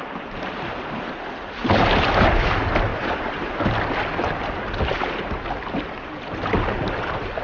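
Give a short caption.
Water splashing and rushing around a kayak as it is paddled along, with no steady tone.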